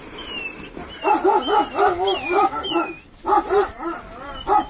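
Kangal shepherd dogs barking in a fast run of short barks, about four a second, starting about a second in, with a brief pause before they go on.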